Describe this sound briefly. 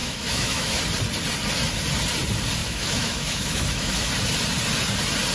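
Derecho winds and heavy rain beating on a car, heard from inside the cabin: a loud, steady rush of rain on the windshield and body with low buffeting rumbles and frequent irregular sharp knocks as gusts and rain slam the car.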